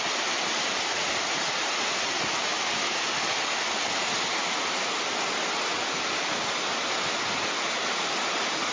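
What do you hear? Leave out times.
Waterfall.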